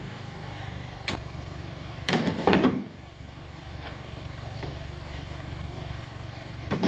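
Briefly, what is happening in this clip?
Engine of a Tracker off-road utility vehicle running.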